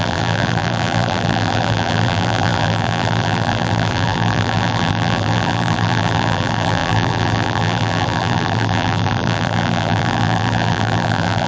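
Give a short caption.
Deutz-Fahr tractor's diesel engine running steadily with a low, even hum while it pulls and drives a Maschio Extreme 266 HTI round baler at work.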